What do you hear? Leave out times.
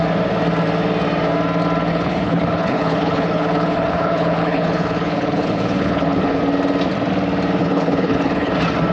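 Kioti CK2610 compact tractor's diesel engine running at a steady speed.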